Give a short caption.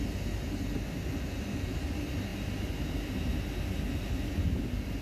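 Great Western Railway Class 800 train standing at the platform with its equipment running: a steady low hum with a faint high whine above it.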